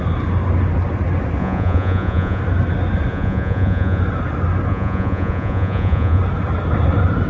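An emergency vehicle siren wailing faintly, its pitch rising and falling slowly every few seconds, over a steady low rumble.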